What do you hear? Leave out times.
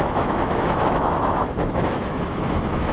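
Strong wind buffeting the action camera's microphone as the bike rolls along, a loud, steady rushing noise.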